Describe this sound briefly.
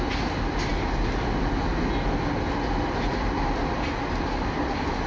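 Electric train heard from inside the carriage while running: a steady rumble and rush of wheels on rails with a faint steady hum and a few faint clicks.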